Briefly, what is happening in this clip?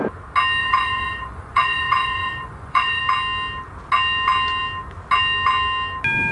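Warning bells of several Czech railway level crossings in turn, ringing while the red lights flash to signal an approaching train.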